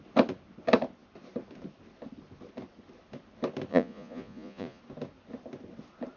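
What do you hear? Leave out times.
Hand screwdriver undoing the screws of caravan window catches: irregular small clicks, scrapes and knocks of the tool and the plastic catch, with a few sharper knocks.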